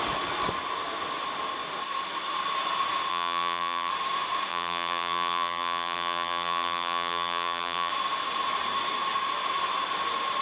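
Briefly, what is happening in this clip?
Double-column horizontal metal-cutting band saw running, its blade cutting through a large square solid metal block.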